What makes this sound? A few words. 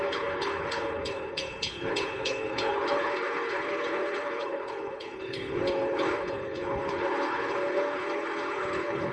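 steam whistle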